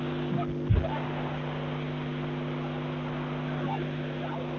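Steady electrical mains hum with faint chalk scratches on a blackboard, and a single low thump about half a second in.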